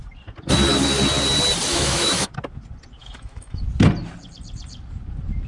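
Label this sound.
power ratchet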